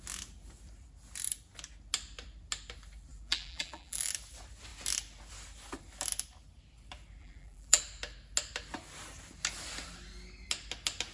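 Ratchet wrench clicking in short, irregular runs as bolts on an engine's oil pump are turned down.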